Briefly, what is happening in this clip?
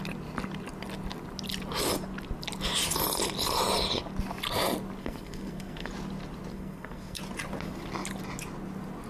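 Close-miked mouth sounds of a person biting and chewing a large Korean dumpling (mandu), wet and irregular.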